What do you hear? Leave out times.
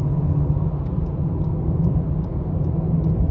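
Volkswagen Jetta 1.4 TSI's turbocharged four-cylinder engine and road noise heard from inside the cabin while cruising.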